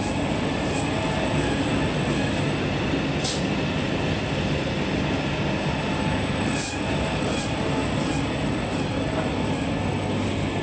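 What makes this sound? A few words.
production machinery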